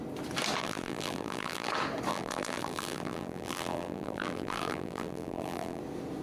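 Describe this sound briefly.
Foil-lined paper hot dog wrapper crinkling and rustling as it is handled, in irregular bursts.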